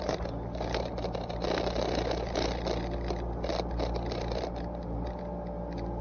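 Yanmar SV40 mini excavator's diesel engine running steadily, with irregular scraping and cracking of brush and wood being cleared.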